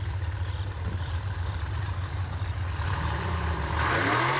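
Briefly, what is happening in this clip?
Rock racing buggy's engine running steadily.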